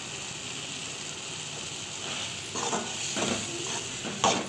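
Thick bitter gourd thokku sizzling in a metal pan while a perforated spatula stirs it. The spatula scrapes the pan a few times in the second half, with the sharpest knock near the end.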